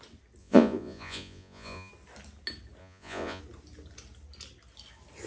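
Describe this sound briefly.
Spoons and chopsticks knocking and scraping against bowls and the pot during a meal, with soft sipping of stew broth from a spoon.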